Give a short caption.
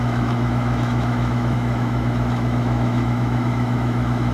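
Hot air rework station blowing a steady stream of hot air onto a graphics card's power-connector solder joints to desolder them: a constant airflow hiss over a low, even hum.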